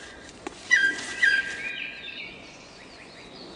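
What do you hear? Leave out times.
Flute playing high, held notes in short phrases, some starting with a quick upward flick, as a call to lure a giant panda.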